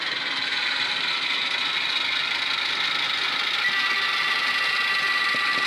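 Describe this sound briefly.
Model locomotive sound decoder playing a rough, mechanical-sounding diesel shunter engine (ESU Kö I sound file) through the small speaker in a Hornby Ruston & Hornsby 88DS, growing louder as the loco approaches.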